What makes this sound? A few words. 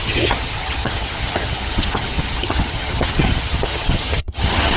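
footsteps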